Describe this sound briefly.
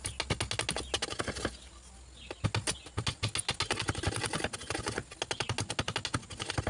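Machete blade chipping wood out of a notch in a wooden stick: runs of quick, short knocks with pauses between them.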